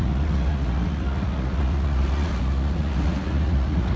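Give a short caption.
A small boat's engine running steadily while under way, with water rushing past the hull and wind on the microphone.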